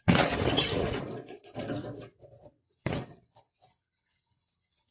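A budgerigar playing in its cage: two loud, noisy bursts, the first starting just after the beginning and lasting about a second, the second about two seconds in, then a single sharp click near three seconds and a few faint ticks.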